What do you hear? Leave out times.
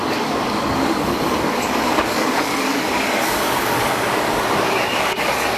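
A JR KiHa 40-series diesel railcar running in along a station platform.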